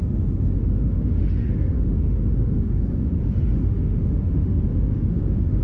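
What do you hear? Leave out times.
Airbus A319 cabin noise in descent, heard from a window seat over the wing: a steady deep rumble of its CFM56 engines and the airflow over the fuselage. A few faint, brief higher-pitched sounds rise over it now and then.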